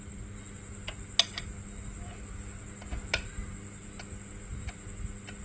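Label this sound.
utensils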